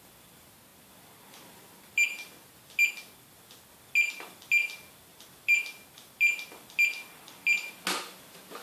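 Handheld barcode scanner beeping as it reads battery module serial codes, each short high beep marking one successful read. There are eight beeps at uneven spacing, then a dull thump near the end.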